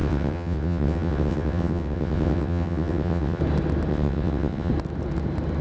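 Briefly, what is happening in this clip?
Car driving at motorway speed: steady tyre and road noise over a low engine drone, heard from inside the car.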